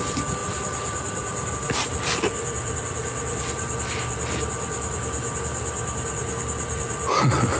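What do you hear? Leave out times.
Steady high-pitched chirring of insects, crickets by their sound.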